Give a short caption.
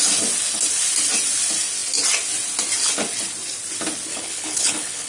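A metal spatula stirring yogurt into frying onion-spice masala in a metal kadai: irregular sharp scrapes and knocks of the spatula against the pan over a steady sizzle.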